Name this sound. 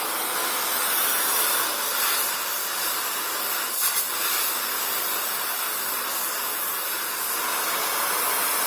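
welding torch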